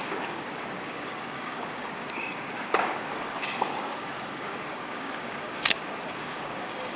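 Outdoor tennis-court ambience: a steady background hiss with faint voices, broken by three sharp knocks, the loudest about five and a half seconds in.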